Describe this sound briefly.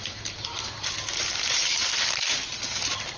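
Water poured from a plastic tub into a bamboo tube.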